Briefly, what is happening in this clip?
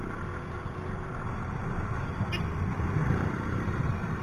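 Yamaha Mio i 125 scooter's small single-cylinder engine running under way in slow city traffic, mixed with steady road and wind noise and the engines of cars, trucks and other motorcycles around it. The sound rises and falls a little with no sharp breaks.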